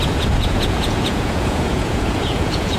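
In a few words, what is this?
bird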